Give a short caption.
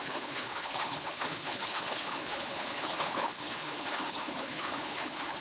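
CNC plasma torch with a 45-amp tip cutting 16-gauge hot-rolled steel at 300 inches a minute: a steady hiss of the arc and cutting air.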